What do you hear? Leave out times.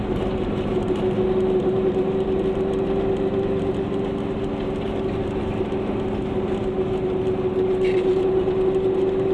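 Goggomobil's air-cooled two-stroke twin engine running at a steady cruise, heard from inside the small car's cabin together with road noise.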